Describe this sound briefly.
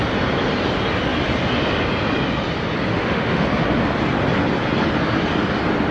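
Freight train rolling past: a steady roar of wheels on rail.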